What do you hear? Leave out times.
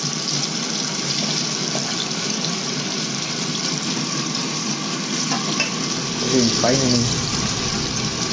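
Battered chicken pieces deep-frying in a pan of hot oil, giving a steady sizzling hiss.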